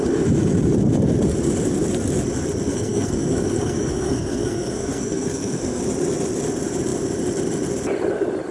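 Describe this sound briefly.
Longboard wheels rolling over asphalt with two riders aboard.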